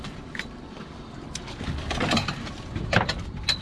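Scattered clicks, knocks and scrapes of a crab pot being handled and emptied of spider crabs, over a steady low rumble, with a louder clatter about two seconds in and a sharp knock near the end.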